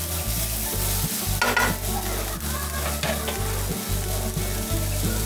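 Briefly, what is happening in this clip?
Red lentils with sliced onion and green chillies frying in mustard oil in a nonstick kadai: a steady sizzle. A spatula scrapes and stirs through the dal against the pan for most of it.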